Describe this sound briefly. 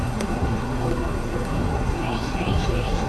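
A bird chirping in the background.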